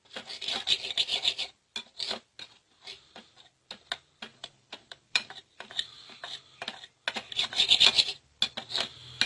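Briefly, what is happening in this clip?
A spoon stirring and scraping turmeric powder and milk together in a small bowl: quick rubbing strokes in several short bouts.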